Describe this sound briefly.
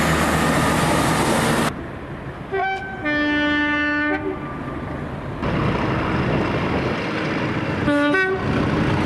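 British diesel trains sounding their two-tone horns in turn, with short high and low blasts spread through, over the steady noise of the trains running past.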